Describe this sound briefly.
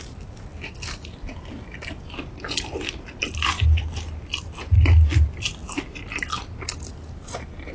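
Close-miked chewing of fried chicken nuggets and other fast food: many small wet mouth clicks and light crunches, with a few clusters of low thuds.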